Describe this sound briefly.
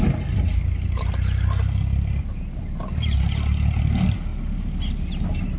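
Dry chickpea stalks and pods rustling and crackling as a hand moves through them, over a steady low rumble that swells and eases a couple of times.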